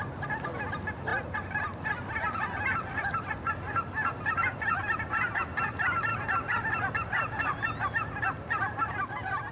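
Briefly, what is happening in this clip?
A flock of geese honking, many short calls overlapping in a continuous clamour.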